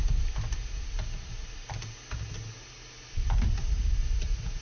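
Typing on a computer keyboard: scattered key clicks as a terminal command is entered. A low rumble sits under them at the start and again for about a second past the middle.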